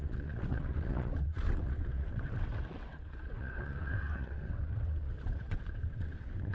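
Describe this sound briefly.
Wind buffeting the microphone of a handlebar-mounted camera on a mountain bike riding a rough dirt trail, with knocks and rattles from bumps.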